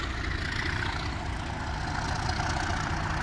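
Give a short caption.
Class 37 diesel-hauled test train departing: a heavy diesel engine rumble mixed with wheel noise from the passing coaches.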